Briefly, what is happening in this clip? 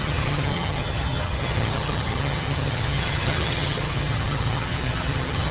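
Outdoor ambience: small birds chirping now and then, high-pitched, over a low steady rumble.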